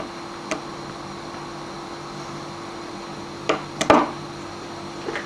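A screwdriver clicking and knocking against a breadboard variable resistor as it is turned, with a sharp knock about four seconds in, over a steady electrical hum.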